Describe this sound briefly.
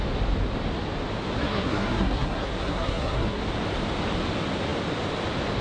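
Steady rushing noise of surf and sea wind, with wind buffeting the microphone in a low rumble.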